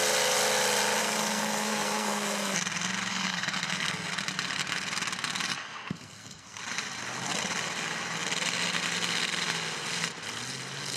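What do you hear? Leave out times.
Monster truck engine revving hard and easing off again and again, its pitch climbing and falling as the truck accelerates and drives over crushed cars.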